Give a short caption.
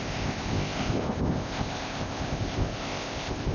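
Steady rushing roar of the Krimmler Ache, the mountain river of the Krimml Waterfalls, with wind rumbling on the microphone.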